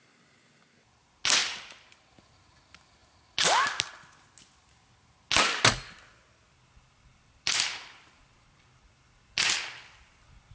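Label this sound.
air rifle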